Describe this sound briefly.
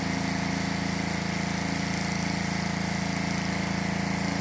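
Petrol-engine pressure washer running steadily, with the hiss of high-pressure water jets from a rotary surface cleaner being pushed across concrete.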